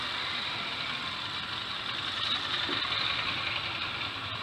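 Motorcycle engines running at low revs as bikes ride slowly past at close range, one after another, swelling a little about halfway through.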